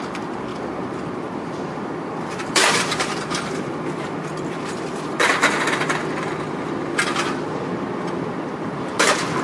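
Loud crashing impacts, each followed by a short rattle: four strong ones a few seconds apart, the last two close together, with a couple of lighter knocks between them.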